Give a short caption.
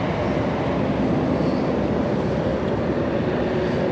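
Steady vehicle engine and road rumble.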